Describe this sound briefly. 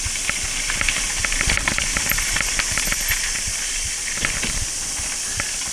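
Mountain bike riding fast down a dirt forest trail: a steady hiss of tyres on dirt and wind, with frequent rattling clicks and knocks from the bike going over bumps.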